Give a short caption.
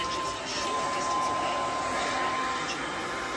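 Handheld hair dryer with a comb attachment running steadily: an even rush of air with a steady high whine from the motor.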